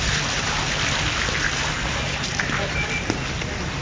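Steady city street background noise, a low rumble and hiss of traffic and air, with a few faint small clicks.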